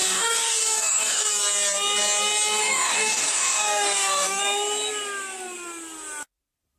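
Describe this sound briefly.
Electric hand planer running and shaving a wooden beam. The motor pitch sags and recovers as the blades bite.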